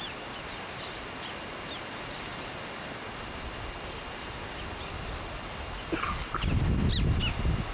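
Birds calling with short chirps over a quiet waterside background, with a burst of louder calls near the end. From about six seconds in, wind buffets the microphone with a low, uneven rumble.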